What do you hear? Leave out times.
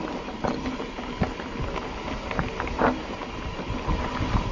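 Mountain bike rolling over a dirt trail: a low rumble of wind and vibration on the microphone, with scattered clicks and knocks of the bike rattling over the ground.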